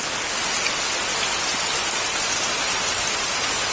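A tub heaped with small live crabs crawling over one another, making a steady crackling rustle of many tiny clicks, like light rain.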